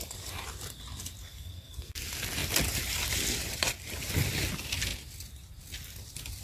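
Dry fallen leaves rustling and crackling as hands dig mushrooms out of the leaf litter, with a knife scraping as a stem is trimmed. The crackling gets denser about two seconds in.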